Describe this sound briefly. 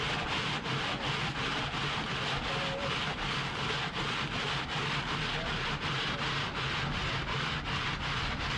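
Steady rasping, scraping noise in a fast, even rhythm.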